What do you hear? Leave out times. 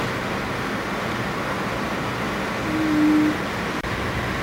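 Steady running rumble of an Amtrak passenger train, heard from aboard as it rolls along a street track.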